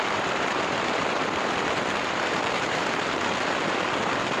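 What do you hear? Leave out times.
Lava fountain erupting from a Kilauea fissure vent, giving off a steady, unbroken rushing noise.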